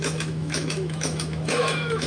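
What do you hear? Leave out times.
Small scooter engine, on a Honda Vario stalled by floodwater, running with a steady hum and a rapid, uneven ticking clatter.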